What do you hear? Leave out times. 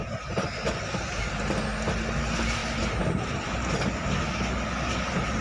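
Truck's diesel engine heard from inside its own cab, running under load with road noise, its note rising and falling with the revs.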